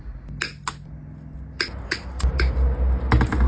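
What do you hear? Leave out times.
Sharp metallic clicks of pliers and small steel junkbot parts being handled.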